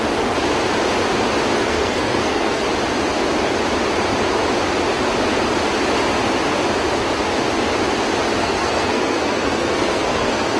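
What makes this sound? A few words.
dam spillway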